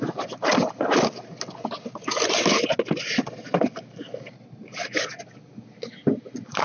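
Cardboard case being opened and shrink-wrapped card boxes slid out of it and stacked: a string of scrapes and short knocks, busiest in the first three seconds.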